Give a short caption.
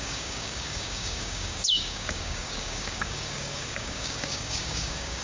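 Lined seedeater calling.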